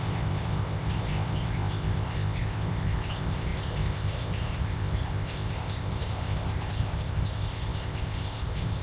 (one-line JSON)
{"title": "Beach Castle Resort, Longboat Key, Florida, USA - Beach Castle Resort Fountain", "date": "2021-03-22 18:46:00", "description": "Evening recording near Beach Castle Resort fountain", "latitude": "27.41", "longitude": "-82.66", "altitude": "8", "timezone": "America/New_York"}